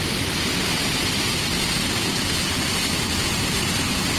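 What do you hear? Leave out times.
Steady rushing of a rocky forest stream and a small waterfall pouring over rocks into a pool, an even hiss with no change.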